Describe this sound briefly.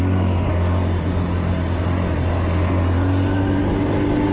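All-terrain vehicle (ATV) engine running while riding. Its drone rises and falls in pitch several times as the throttle opens and closes.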